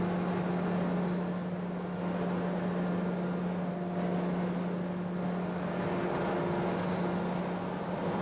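Surface grinder running with a steady hum while its dished 60-grit wheel grinds the end of a shaft held in an indexing fixture. The grinding hiss swells and fades every two seconds or so.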